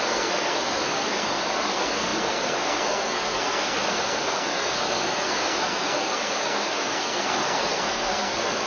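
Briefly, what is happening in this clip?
Steady, even rushing noise with no distinct sounds standing out from it.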